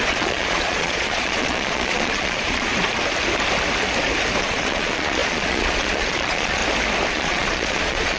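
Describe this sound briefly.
Steady rain falling on the open water of a lake, an even hiss of countless drops.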